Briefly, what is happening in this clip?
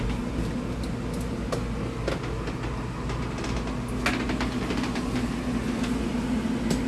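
Steady low hum of a running fan, with a few light clicks and knocks of handling.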